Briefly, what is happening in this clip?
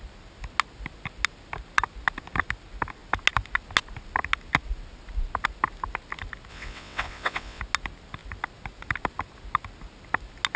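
Raindrops striking a camera's waterproof housing.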